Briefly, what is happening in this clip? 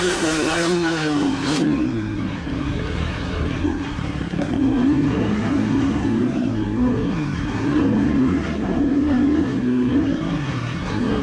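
1996 Honda CR125's single-cylinder two-stroke engine being ridden hard.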